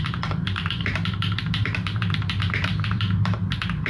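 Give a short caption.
Fast, continuous typing on a Morgan65 custom 65% mechanical keyboard fitted with lubed Holy Panda tactile switches and GMK keycaps.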